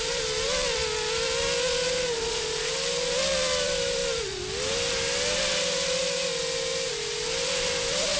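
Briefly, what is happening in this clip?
FPV quadcopter's motors and propellers whining, the pitch rising and dipping with throttle changes, with rushing wind noise underneath.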